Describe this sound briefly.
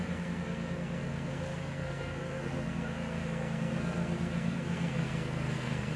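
Steady low engine hum, like a motor vehicle running nearby, holding on without a break.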